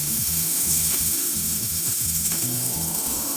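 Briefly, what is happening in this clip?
Tomato wedges sizzling in hot cooking oil in a pot, with a wooden spoon stirring them.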